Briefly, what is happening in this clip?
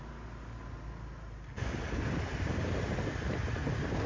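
A low motor-vehicle rumble.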